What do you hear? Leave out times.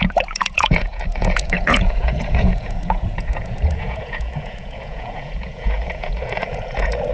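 Water splashing and slapping against a waterproof camera at the surface.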